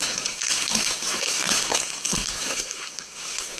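Footsteps crunching through twigs and forest-floor litter: irregular sharp crunches and snaps, a few each second.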